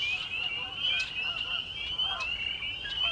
Crosby Township, OH, USA - Miami Whitewater Forest at dusk
Blackbirds, geese, frogs at the edge of a wetland at dusk.
18 February 2016, 18:20